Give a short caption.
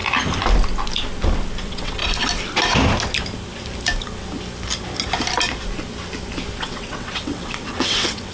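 Close-up eating sounds: chopsticks and a spoon clicking and knocking against plates, bowls and a stew pot, with chewing.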